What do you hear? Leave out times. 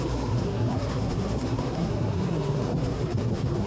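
Colored pencil scratching faintly on sketchbook paper in short strokes that come and go.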